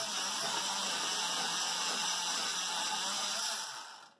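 Electric pencil sharpener sharpening a coloured pencil: it stops briefly just after the start, then runs steadily for about four seconds and stops near the end.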